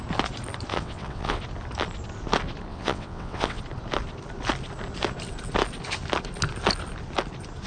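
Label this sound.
footsteps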